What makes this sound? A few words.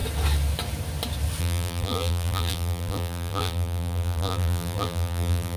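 frying food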